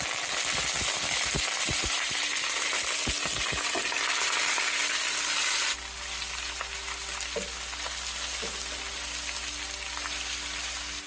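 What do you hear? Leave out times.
Curry leaves and a pandan leaf dropped into hot oil with whole spices sizzle loudly, with a run of spatula knocks against the pan.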